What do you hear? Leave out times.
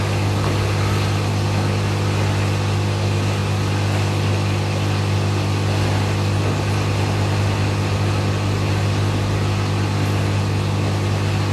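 Aquarium pump running with a steady low electric hum and overtones, over a faint hiss of moving water.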